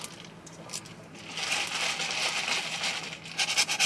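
Paper straws scraping through the plastic lids of iced coffee cups and stirring the drinks: a soft rubbing, scraping rustle that grows stronger about one and a half seconds in.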